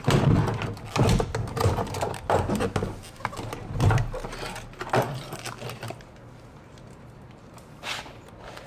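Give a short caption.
Irregular plastic clicks, knocks and rustling as gloved hands disconnect fuel lines and work the old low-pressure fuel pump module out of a plastic fuel tank.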